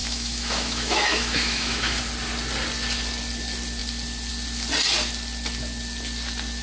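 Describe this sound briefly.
Molletes sizzling on a comal, with a metal spatula scraping against the griddle a handful of times as the bread is moved and turned.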